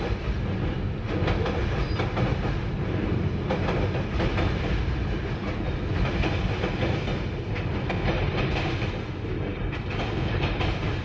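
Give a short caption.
Freight cars rolling steadily across a steel girder railway bridge: a continuous heavy rumble of wheels on rail, with repeated clicks as the wheel sets pass over the rail joints.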